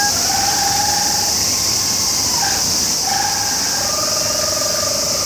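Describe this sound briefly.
Insects keep up a steady high drone while a wind instrument plays a slow line of held notes. Early on the notes step upward.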